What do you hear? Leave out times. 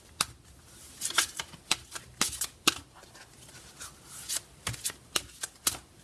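A deck of oracle cards being shuffled hand to hand: a run of quick, irregular card slaps and flicks, in clusters with short pauses between them.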